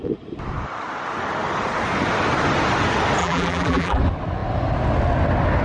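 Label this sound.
wind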